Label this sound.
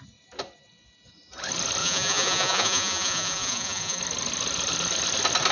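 car engine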